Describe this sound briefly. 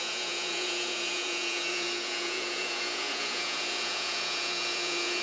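Griot's Garage G15 15 mm long-throw orbital polisher running steadily on speed 4 while its foam pad works finishing sealant over a painted panel.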